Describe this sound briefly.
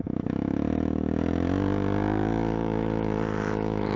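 Pit bike engine accelerating under load.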